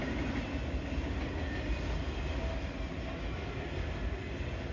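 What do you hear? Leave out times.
CSX autorack freight train rolling past.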